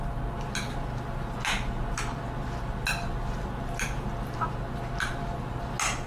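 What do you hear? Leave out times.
A metal spoon clinking against a glass bowl as a chopped nopal and tomato salad is stirred.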